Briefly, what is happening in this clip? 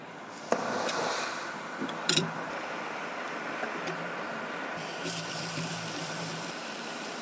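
Seasoned venison backstrap slices sizzling steadily as they pan-fry in a small camp frying pan over a canister gas stove, with a few taps and scrapes of a wooden spatula stirring them.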